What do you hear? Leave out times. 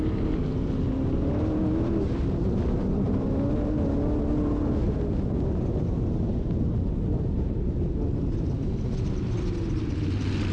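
Dune buggy engine running hard while driving over sand dunes, its pitch rising and falling again and again as the throttle opens and eases. A few brief rushes of higher noise break in over the engine.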